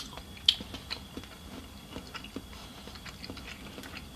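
A person chewing a mouthful of tteokbokki and ramen, with a few sharp mouth clicks in the first second, then fainter, softer clicks.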